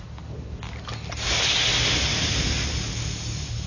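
Fabric rustling as it is folded into creases: one swishing rustle that starts about a second in and fades over the next two seconds, over a low steady hum.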